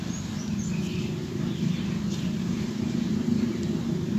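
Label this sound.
bird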